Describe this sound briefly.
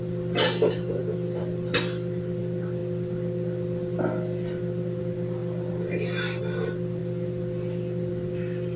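Dishes and metal utensils clinking and clattering as a dishwasher rack is unloaded, over a steady hum.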